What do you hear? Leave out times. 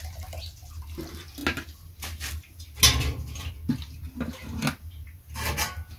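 Soft slaps and rustling of flatbread dough being handled and stretched over a stuffed bread pad at a hearth, with several louder slaps, over a low steady rumble.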